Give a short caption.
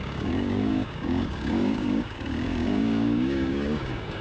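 Dirt bike engine working hard up a steep, rocky trail.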